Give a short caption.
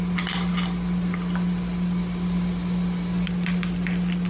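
A steady low hum, like a fan or appliance motor.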